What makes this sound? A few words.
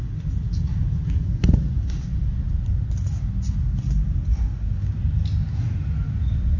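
rumble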